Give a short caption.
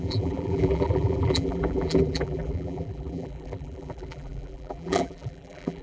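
A small vehicle's engine running steadily as it tows a train of carts loaded with firewood, with light clicks and rattles over the top.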